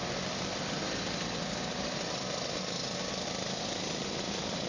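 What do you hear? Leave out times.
A stream of Vespa and Lambretta scooters riding past one after another, their small engines running and revving.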